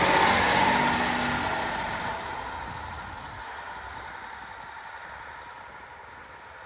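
JR Hokkaido KiHa 40 diesel railcar departing: its diesel engine runs loud as the car passes close, then fades steadily as the train pulls away.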